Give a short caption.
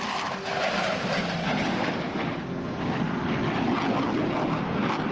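Jet roar of four Blue Angels F/A-18 Hornets flying past low in tight formation.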